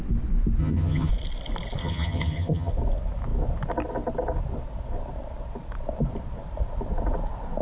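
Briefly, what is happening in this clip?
Stream current heard underwater through a submerged camera.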